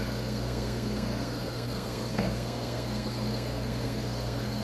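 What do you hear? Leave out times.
Fishroom ambience: the steady low hum of aquarium air pumps and filters with water bubbling in the tanks.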